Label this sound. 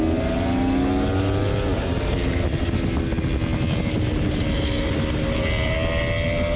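motorcycle engine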